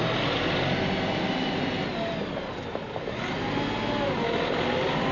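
Bobcat CT5550 compact tractor's 50 hp three-cylinder diesel running as the tractor drives and turns; the engine note sags slightly about halfway through and then picks back up.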